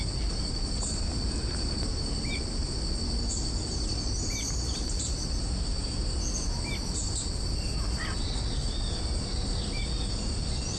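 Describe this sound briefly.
A steady, unbroken high-pitched drone of insects, with scattered short, faint bird chirps over it and a low background rumble.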